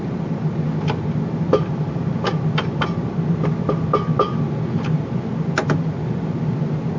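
Plastic nut-driver handle tapping the cloth-covered glass neck of a CRT: about fifteen light, irregular taps, some with a brief ringing, over a steady low hum. It is an attempt to jolt an open cathode's broken weld back together.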